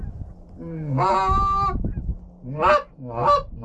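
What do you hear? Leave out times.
Canada goose honks.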